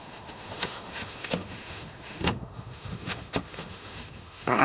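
Rusty steel barrel bolt on a gate being worked by hand: a run of separate metal clicks and knocks, then a short scrape near the end as the bolt is slid.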